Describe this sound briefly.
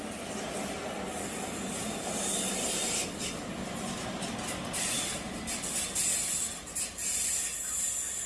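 LMS Jubilee class steam locomotive and its train of coaches passing through at speed.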